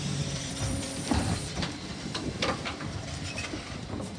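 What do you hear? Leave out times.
Bucher rear-loader garbage truck running its hydraulic bin lifter and compactor.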